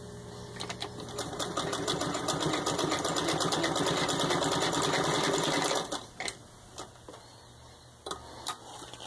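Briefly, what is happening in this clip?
A 1920 Singer 66-1 sewing machine, turned by a hand crank, stitching through six layers of denim with rapid, even needle strokes.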